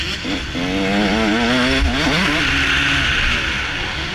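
Motocross bike engine heard from on board, its pitch rising and falling as the throttle is worked, with a sharp thump about two seconds in. Wind buffets the microphone, loudest near the middle.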